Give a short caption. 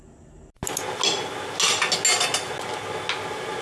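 Small clicks and taps of makeup cases and caps being handled.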